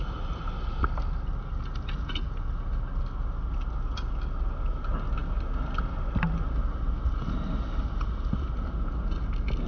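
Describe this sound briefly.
Steady low underwater rumble picked up through a diving camera's housing, with a faint steady hum and scattered clicks and knocks.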